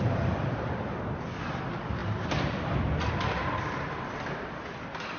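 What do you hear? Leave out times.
Ice hockey game heard from the stands.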